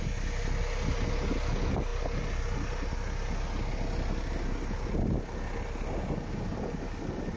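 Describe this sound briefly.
MAN TGX 26.460 truck's six-cylinder diesel engine idling, with wind buffeting the microphone.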